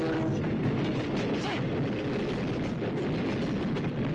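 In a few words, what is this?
train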